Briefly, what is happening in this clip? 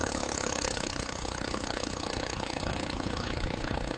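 Small single-cylinder 212cc engine running at high revs under full throttle at speed, a rapid, steady hammering drone.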